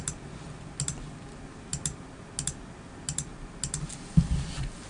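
Computer mouse button clicking about seven times, each click a quick press-and-release pair, clicking the shuffle button of a web card-shuffler page.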